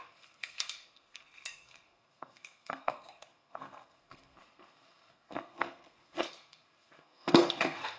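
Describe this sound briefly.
A steel bar with a welded handle clanking and scraping against the edge of an aluminum composite panel as it is worked along the panel's folded flange. It makes an irregular series of knocks.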